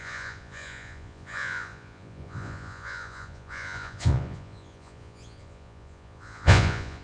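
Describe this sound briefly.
Several American crows cawing over and over in quick runs of harsh calls.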